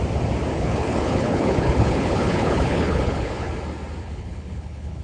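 Ocean surf: a wave breaking and washing up the beach, a rush that builds over a couple of seconds and then fades away.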